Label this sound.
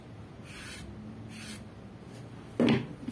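sponge on leather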